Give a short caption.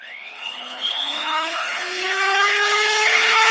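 Turnigy H3126 1300kv brushless motor driving a 7x6 APC-replica electric prop on a 5-cell LiPo.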